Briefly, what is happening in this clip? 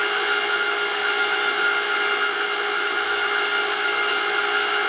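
Brushless electric motor driving a gear-type oil pump on a test bench, running steadily. It makes a constant multi-tone whine over a hiss.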